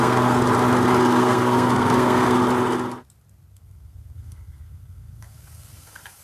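Electric noodle-making machine running with a steady motor hum as a sheet of dough feeds through its cutter. The hum cuts off abruptly about three seconds in, leaving only faint ticks.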